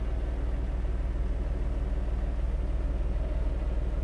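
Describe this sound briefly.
John Deere tractor's diesel engine running steadily as the tractor creeps forward with a heavy load on its front loader.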